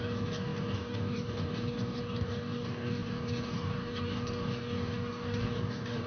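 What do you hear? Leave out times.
Steady mechanical hum of running kitchen machinery.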